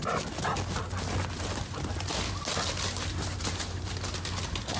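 A dog dashing about through dry leaves and grass: irregular rustling and crunching with quick short patters, and a couple of brief faint blips near the start.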